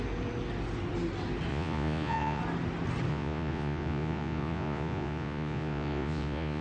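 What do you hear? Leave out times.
Supermarket background noise: a steady low hum with faint voices of other shoppers.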